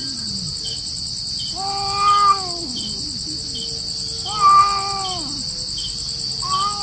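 Two cats in a standoff yowling at each other: one yowl trails off downward at the start, then three long, wavering yowls follow, the last one shorter. Crickets chirp steadily behind them.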